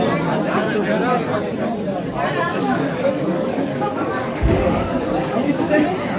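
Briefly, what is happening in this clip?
Chatter of a large seated crowd of men, many voices talking at once with no single voice standing out.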